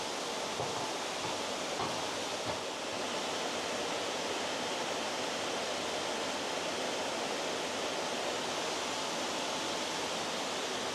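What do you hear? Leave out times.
Steady rush of running water, as at a koi farm pond.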